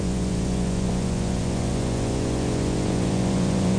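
Steady electrical hum, a low buzz made of evenly stacked tones with a faint hiss over it, on an old videotape's sound track where no live sound is coming through.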